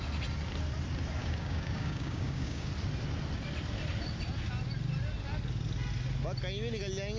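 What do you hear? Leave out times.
Several motorcycle engines idling together, a steady low rumble.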